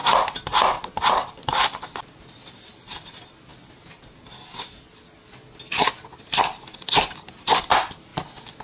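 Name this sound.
knife chopping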